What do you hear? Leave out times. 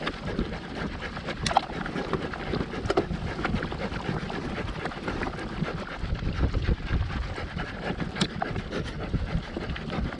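Wind buffeting the microphone over the rumble and rattle of a mountain bike riding over rough ground, with scattered short knocks and clicks.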